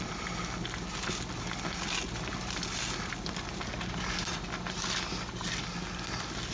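Dry rice vermicelli noodles crumbled and snapped by hand over a pot of soup: faint, scattered crackles and rustles, with a wooden spoon stirring them in near the end.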